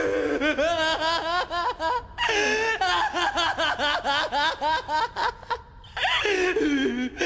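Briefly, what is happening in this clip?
A man's voice laughing.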